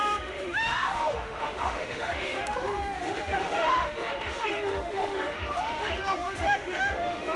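Crowd of people shouting and talking over one another, many agitated voices at once with no single clear speaker.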